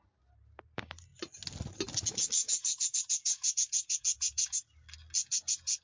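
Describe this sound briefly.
Budgerigar chicks calling.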